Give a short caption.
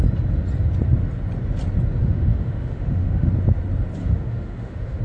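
Low rumble of wind buffeting the microphone, rising and falling in gusts.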